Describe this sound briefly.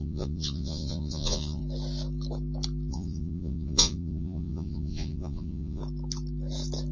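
Close-up mouth sounds of a person chewing rice, with short sharp clicks of a metal spoon against a plate.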